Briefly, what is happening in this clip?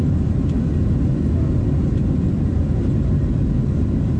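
Boeing 737 jet engines at takeoff power, heard inside the cabin from a seat over the wing: a loud, steady low rumble as the airliner lifts off and climbs away.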